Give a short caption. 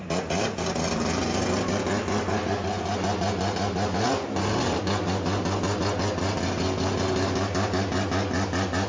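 Red Bull Mazda MX-5 drift car's four-rotor rotary engine idling steadily.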